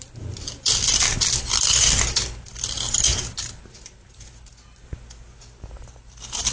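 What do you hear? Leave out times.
A knife blade scraping a water-soaked red bar, shaving its softened surface off into crumbs. The strokes come in clusters of quick scrapes with short pauses between them.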